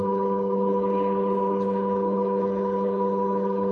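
Pipe organ holding a sustained chord: several notes sound together at a steady, unchanging level.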